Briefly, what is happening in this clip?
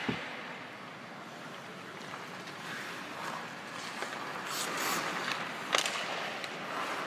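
Ice rink sounds: hockey skates scraping and carving the ice in swells, with scattered sharp clacks of sticks and pucks.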